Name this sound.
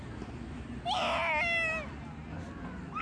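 child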